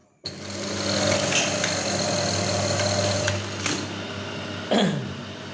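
Brother 814 buttonhole machine running steadily through its stitching cycle, then stopping about five seconds in with a knock and a quickly falling whine. The stop is too slow and too soft, so the stop adjustment screw needs turning back a little.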